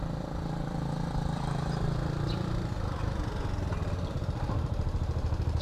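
A motorcycle engine running at a steady low pitch, slowly getting louder as it comes closer.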